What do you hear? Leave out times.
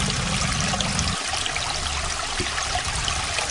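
Shallow rocky river running and trickling over stones, a steady rush of water.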